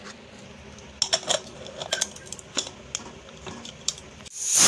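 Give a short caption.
A metal ladle stirring and scraping meat, tomato and garlic in a metal pot, with scattered clinks of ladle on pot.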